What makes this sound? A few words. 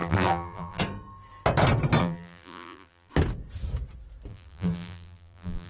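stove grate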